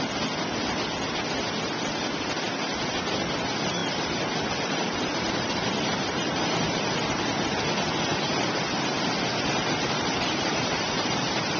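Atlantic surf breaking on the beach below, heard as a steady, even rush of noise.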